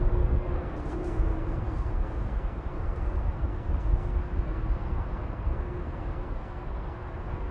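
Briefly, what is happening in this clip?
Boeing 747-400 Combi's four General Electric CF6 turbofans running at taxi idle: a steady low rumble with a constant droning tone as the jet rolls slowly onto its stand.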